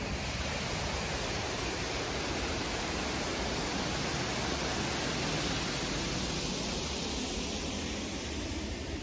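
Man-made waterfall pouring down a wall into a stream, a steady rushing of falling water; the higher hiss thins a little toward the end.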